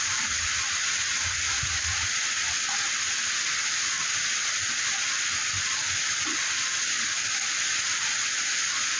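Steady heavy rain falling on a wet street and pavement, an even hiss with no break.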